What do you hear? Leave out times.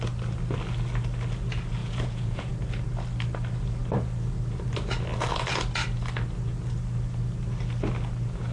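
Paper and cardboard parcel wrapping being handled and unwrapped.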